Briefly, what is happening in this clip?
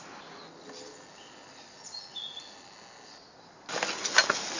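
Small birds chirping in short, high calls with quick pitch glides.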